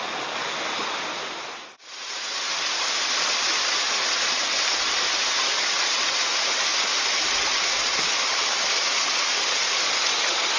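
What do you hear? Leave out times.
Steady rush of a flowing forest stream.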